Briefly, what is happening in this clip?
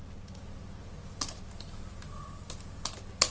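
Computer keyboard being typed in short, irregular runs of key clicks as a username and password are entered.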